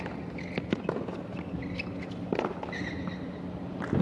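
Tennis ball struck by rackets in a rally on a hard court: a few sharp hits about a second or more apart, with short high-pitched sneaker squeaks between them.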